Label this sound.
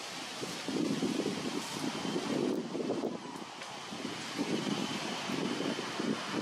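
wind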